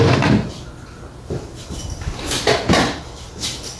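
A single loud thump as a cordless oscillating multi-tool is set down on a drawer bottom, followed by a few softer knocks and shuffling steps. The multi-tool is not running.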